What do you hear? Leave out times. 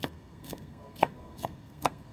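Kitchen knife dicing red bell pepper on a wooden cutting board.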